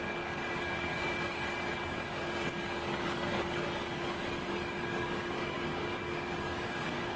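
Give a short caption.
Steady engine drone and rushing air noise heard from inside a small aircraft's cabin in flight, with a constant hum running through it.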